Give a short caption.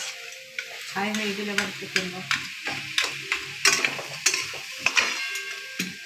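Metal spatula scraping and clinking against a steel karai as grated coconut and jaggery are stirred together for a sweet filling, over a steady hiss.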